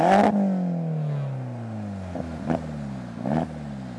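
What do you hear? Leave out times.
Turbocharged 1.8-litre four-cylinder engine of a VW GTI, heard through a 3-inch turboback exhaust with a high-flow cat, revved in a dozen or so quick throttle blips. Each rev climbs sharply and falls back.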